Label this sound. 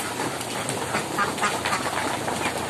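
duck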